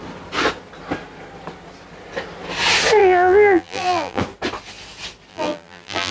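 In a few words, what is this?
vocal call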